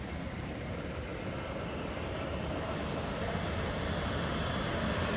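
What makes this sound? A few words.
rushing water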